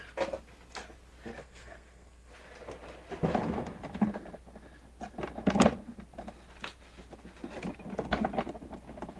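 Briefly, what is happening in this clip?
Scattered rustling and knocks from someone getting up and moving about off-camera, handling things.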